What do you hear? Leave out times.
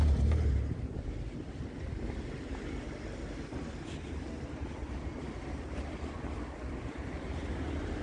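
City street ambience: a steady low rumble of road traffic.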